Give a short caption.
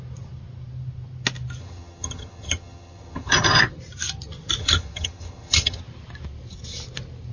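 Light metallic clicks and short scrapes of a thin sheet-tin piece being handled and positioned against the jaws of a bench vise, a handful of sharper ticks scattered among them, over a faint steady low hum.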